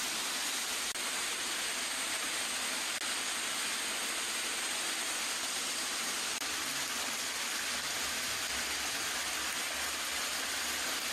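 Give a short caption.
Hot-spring water pouring steadily from a spout and splashing into an indoor bath, an even rushing noise.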